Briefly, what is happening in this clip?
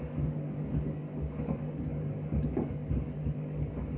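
Front-loading washing machine turning its drum during a wash with shoes inside: a steady motor hum with water sloshing and dull knocks from the tumbling shoes.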